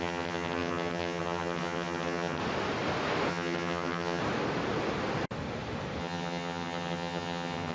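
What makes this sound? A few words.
ocean waves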